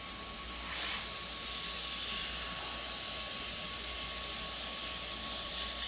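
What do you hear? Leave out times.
Iwata HP-CS Eclipse gravity-feed airbrush spraying paint: a steady hiss of air and paint from the nozzle, with a few short surges in the hiss.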